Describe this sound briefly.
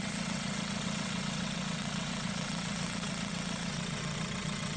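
Volkswagen Passat B5's 1.9 TDI (AVB) four-cylinder turbodiesel idling steadily.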